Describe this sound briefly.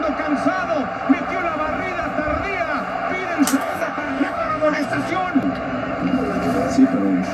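Televised football match audio playing: overlapping voices over a steady stadium crowd noise.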